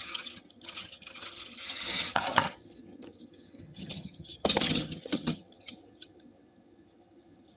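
Rustling, crackling handling noise for about three seconds, a louder scuff with a low thump about four and a half seconds in, then faint scattered clicks.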